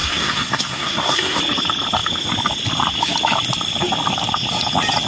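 Food bubbling and sizzling inside a hot, charred bamboo tube just taken off the coals, with a dense run of small crackles and pops. The contents are cooked through.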